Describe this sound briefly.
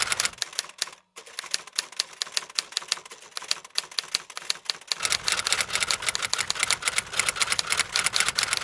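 Rapid, uneven mechanical clicking like fast typing, continuous throughout.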